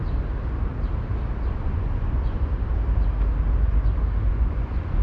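Steady low outdoor city rumble, with faint short high chirps recurring about once a second.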